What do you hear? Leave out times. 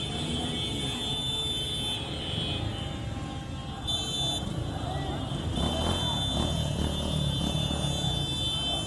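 Dense street noise of many motorcycle engines running amid the voices of a large crowd.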